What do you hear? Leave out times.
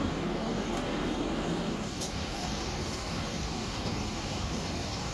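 Steady rushing noise of airflow and engines inside the cabin of an Airbus A380 airliner in cruise, its tone shifting slightly a few times.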